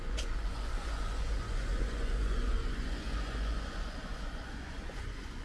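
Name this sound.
car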